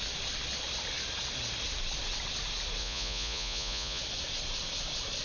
126縣道, Touwu Township - stream and Cicadas
stream, Cicadas call, Birds sound, Binaural recordings, Sony PCM D100+ Soundman OKM II
Miaoli County, Touwu Township, 126縣道, 15 September 2017